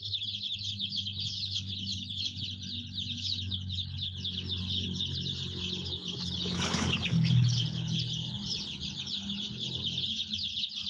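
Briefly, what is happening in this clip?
A flock of kampung chicks peeping nonstop, many high-pitched cheeps overlapping into one dense chorus.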